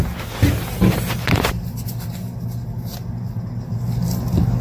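Steady low hum of a shoe-repair finishing machine's motor running, with four sharp knocks of handling in the first second and a half.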